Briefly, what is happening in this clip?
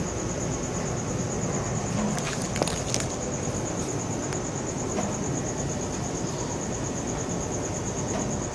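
Crickets chirring at night in one unbroken, high-pitched trill.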